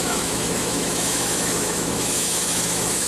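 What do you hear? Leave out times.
Epsom salt crystals pouring from a cup into a stainless steel saucepan of hot water.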